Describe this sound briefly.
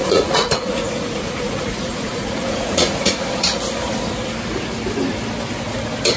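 A metal ladle clanking and scraping against a wok in quick clusters of strikes as food is stir-fried, over a steady hiss of frying.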